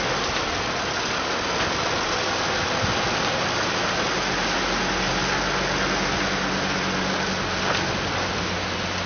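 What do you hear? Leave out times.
Steady rain falling on wet pavement, with the low running of a Mercedes-Benz Sprinter tractor's engine as it slowly pulls a semitrailer past.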